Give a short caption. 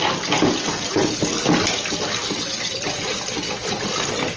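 Tap water running steadily into a sink over a plastic fan grille, with short scrubbing strokes and knocks as the grille is washed by hand.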